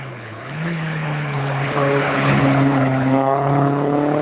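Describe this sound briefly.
Small hatchback rally car engine at high revs as the car comes through a bend and accelerates away.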